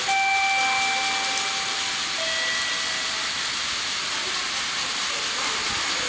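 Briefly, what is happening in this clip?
Shinkansen bullet train rushing past at speed: a loud, steady hissing rush.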